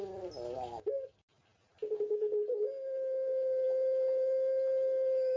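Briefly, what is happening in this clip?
A puter pelung, a domestic collared dove bred for long calls, cooing.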